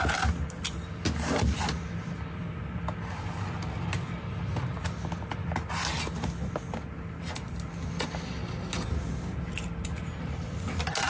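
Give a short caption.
A cardboard keyboard box being handled and opened by hand: scattered taps, slides and scrapes of cardboard.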